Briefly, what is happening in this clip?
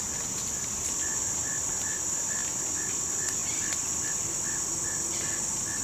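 Insect chorus: a steady high-pitched drone.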